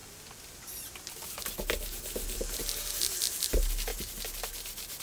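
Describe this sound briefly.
Roller spreading wet water-based contact adhesive across a bare countertop: a faint, sticky crackle of many small clicks, with a few soft low thumps.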